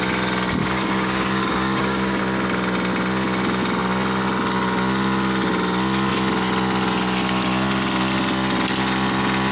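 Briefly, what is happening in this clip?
Small engine-driven water pump running steadily at constant speed, forcing water down the hose into a pipe being jetted into the ground to sink a well. A few faint knocks sound over it.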